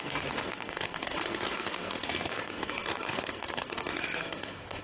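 Rapid, continuous small-arms gunfire: many overlapping shots a second, crackling without a break, easing slightly near the end.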